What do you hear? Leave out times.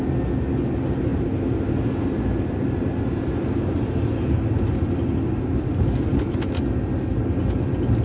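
Steady engine and tyre rumble of a pickup truck heard from inside the cab while driving.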